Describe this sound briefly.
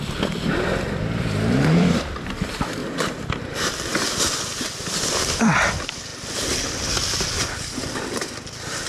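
Enduro dirt bike being worked across a steep slope of dry leaves: leaves crackling and scraping under the wheels and boots.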